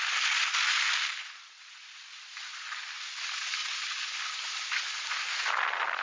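Skis hissing over snow, with two louder scraping passages as the edges bite, one at the start and one near the end.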